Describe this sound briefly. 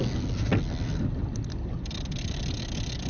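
Small Honda outboard motor running steadily at slow trolling speed on a small boat.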